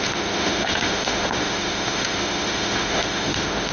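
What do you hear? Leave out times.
Sparse, irregular small clicks and taps at an open wood cooking fire, from the fire crackling under a clay pot and hands handling chili peppers.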